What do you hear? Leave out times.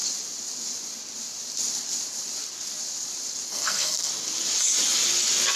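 Sliced chicken breast sizzling on a hot Pit Boss flat-top griddle.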